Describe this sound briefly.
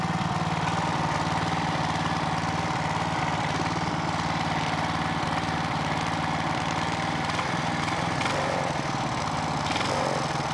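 Briggs and Stratton engine of a Clarke portable generator running steadily at governed speed. Its freshly repaired governor is holding the revs, and the engine sounds pretty good.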